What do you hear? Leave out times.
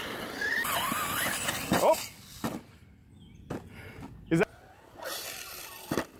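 Electric RC cars' motors whining as they drive over dirt jumps.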